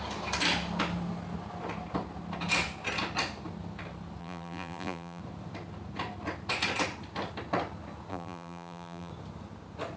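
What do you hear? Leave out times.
Irregular knocks, clicks and short scrapes from hand work on a wooden box bed frame, its parts and fittings being handled and fitted.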